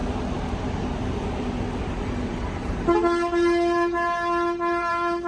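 Crowd murmur and street hum for the first half. Then, about three seconds in, a steady horn-like tone with many overtones starts and holds for about three seconds, pulsing slightly.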